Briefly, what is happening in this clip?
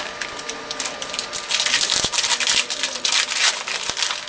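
Wrapper of a trading card pack crinkling as it is torn open and handled.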